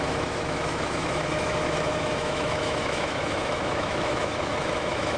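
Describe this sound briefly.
Diesel engine of a 2007 Sterling LT9500 Vactor truck idling steadily, with a constant whine over the engine note.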